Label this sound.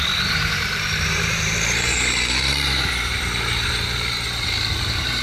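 4x4 engine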